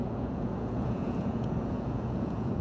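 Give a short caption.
Running noise of an N700 series Shinkansen heard from inside the passenger car: a steady rumble of wheels on track.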